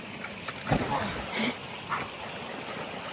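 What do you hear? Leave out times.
Steady rush of running water.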